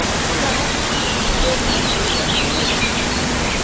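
Steady outdoor noise with a low rumble, and a few faint bird chirps about halfway through.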